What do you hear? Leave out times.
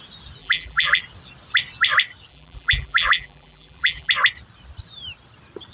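Common quail calling: faint, short calls repeated in steady series, broken by bursts of sharper, higher notes in quick threes and fours.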